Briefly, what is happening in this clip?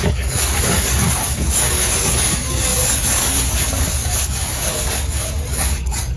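A French bulldog sniffing and breathing hard as it roots with its nose in a plastic bag of tennis balls, the bag crinkling in short irregular bursts.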